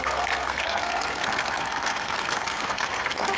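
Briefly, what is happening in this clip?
Large concert audience applauding, with a few scattered voices.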